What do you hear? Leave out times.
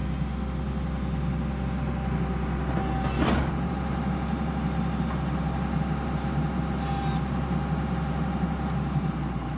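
Tata Hitachi EX210 excavator's diesel engine running steadily, heard from inside the cab.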